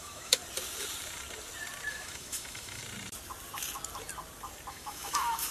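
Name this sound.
chicken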